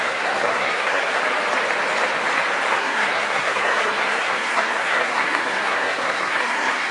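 A large audience applauding, steady and sustained.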